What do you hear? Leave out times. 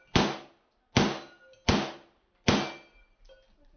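Pistol shots from a Grand Power X-Caliber fired during a USPSA stage.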